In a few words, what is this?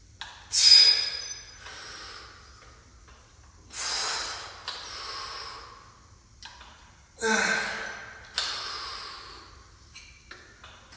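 breathing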